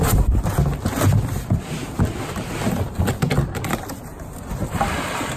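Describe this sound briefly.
Cardboard box being opened and handled: the flaps scrape and rustle, with irregular sharp knocks from the glass and metal items packed inside.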